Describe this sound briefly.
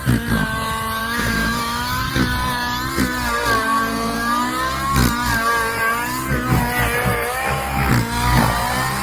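Goblin RAW700 nitro RC helicopter in aerobatic flight: its nitro engine and rotors running hard, the engine note rising and falling continually as the manoeuvres load and unload the rotor.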